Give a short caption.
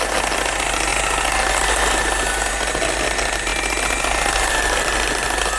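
Electric hand mixer running, its twin wire beaters whisking cookie batter in a bowl: a steady motor whine over the whirr and rattle of the beaters, the pitch wavering slightly as the load changes.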